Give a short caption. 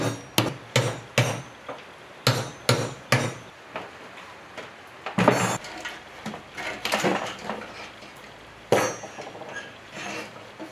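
Hammer blows on a steel chisel, cutting the old copper windings out of a generator's stator.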